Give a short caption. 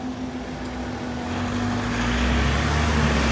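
Level crossing barrier mechanism humming steadily as the red-and-white booms rise to reopen the road.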